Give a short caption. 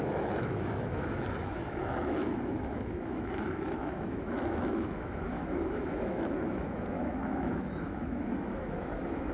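Jet noise from an F/A-18 Hornet's twin engines: a loud, steady sound that swells and eases slightly as the jet flies.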